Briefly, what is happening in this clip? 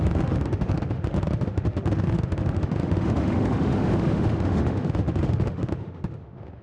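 Fireworks display barrage.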